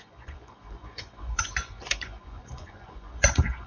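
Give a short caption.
A person eating close to the microphone: chewing and crunching.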